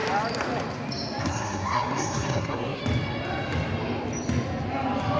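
Basketball being dribbled on a hardwood gym floor, repeated bounces under voices from players and spectators.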